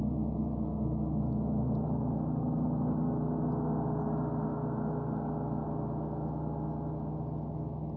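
Gongs ringing in a dense, sustained wash of low overlapping tones, swelling to its loudest about two and a half to three and a half seconds in and then easing slightly.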